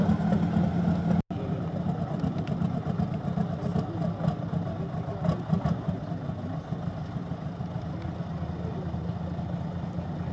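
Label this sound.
truck engine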